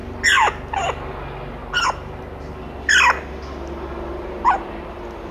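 Five short, sharp animal calls spread over about four seconds, each sliding steeply down in pitch; the first and fourth are the loudest.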